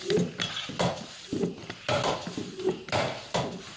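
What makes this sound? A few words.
bicycle pump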